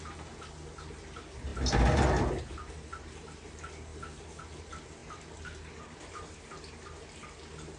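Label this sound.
ticking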